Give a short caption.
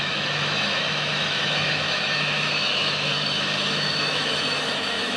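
John Deere 8360RT tracked tractor's diesel engine running steadily under heavy load while pulling an eight-furrow plough, with a high whine above the engine's hum.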